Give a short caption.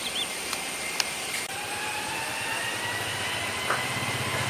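Airbus A320 jet engines running at taxi power as the airliner rolls along the runway, a steady whine over engine noise.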